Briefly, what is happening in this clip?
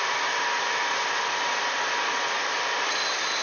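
Band saw running and cutting through walnut along a curved line.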